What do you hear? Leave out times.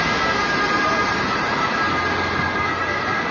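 Roadside traffic noise with a steady high-pitched whine held throughout.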